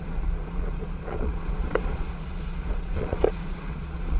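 Wind buffeting the camera microphone and water rushing past as an inflatable banana boat is towed at speed across choppy sea, over a steady low hum. A few short, sharper sounds stand out, the loudest about three and a half seconds in.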